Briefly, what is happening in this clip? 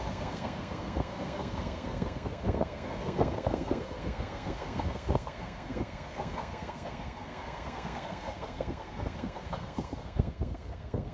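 A train of ex-First Great Western HST Mark 3 coaches passing at close range.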